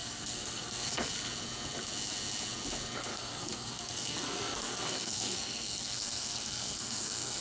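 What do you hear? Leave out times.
Tattoo machine buzzing steadily as its needle works into the skin of a forearm.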